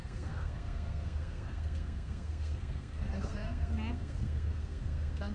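Steady low hum of an airliner cabin, with a voice speaking softly about three seconds in.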